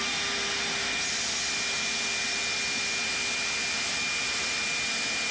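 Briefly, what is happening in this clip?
Builders Automation 5-axis CNC stair router's 7-horsepower spindle routing a stair profile in a wooden board, a steady machine noise with a high whine.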